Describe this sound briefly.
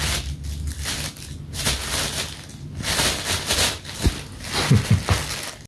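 Plastic bag rustling and crinkling as a cat moves about in it, in bouts broken by short pauses.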